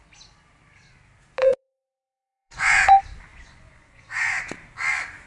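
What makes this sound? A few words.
bird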